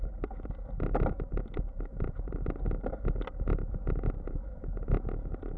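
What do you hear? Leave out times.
Bicycle rolling over a bumpy grass track.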